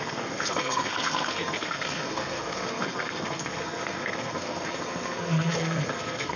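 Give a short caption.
Pot of chicken giblet soup at a rolling boil: steady bubbling with many small pops.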